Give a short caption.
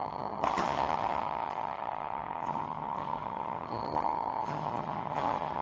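Racquetball rally in an enclosed court: the hollow rubber ball cracks sharply off racquets and the walls about a dozen times at irregular intervals, each hit ringing in the court's echo. Sneakers squeak briefly on the hardwood floor now and then.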